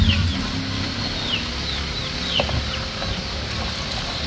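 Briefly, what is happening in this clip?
Chickens peeping.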